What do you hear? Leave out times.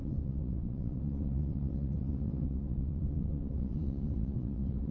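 Steady low rumble of an Airbus A320-232's IAE V2500 turbofan engines and rushing airflow, heard inside the cabin during the climb after takeoff.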